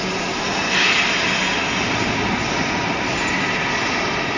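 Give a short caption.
Steady mechanical drone of workshop machinery running, with a few sharp metal clinks.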